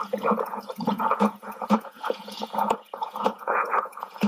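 Shiny wrapping of a toy blind box crinkling and crackling as it is worked open by hand: a steady stream of small irregular crackles.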